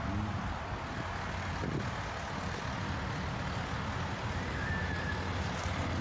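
Fire engine pumper rolling slowly past with its diesel engine running, a steady low rumble.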